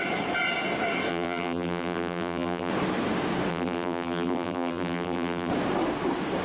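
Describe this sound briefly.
Electric commuter train running, heard from inside the passenger car: a steady rumble of wheels on rail, with high-pitched wheel squeal.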